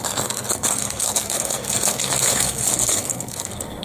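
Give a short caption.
Paper wrapping crinkling and rustling as it is handled.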